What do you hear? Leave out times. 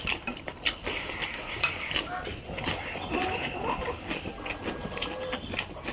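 Two people eating noisily, with chewing and lip-smacking, and many short clicks of chopsticks against porcelain rice bowls.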